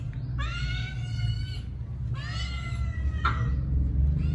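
A kitten meowing over and over: high-pitched calls about a second long each, three in a row with a fourth starting near the end.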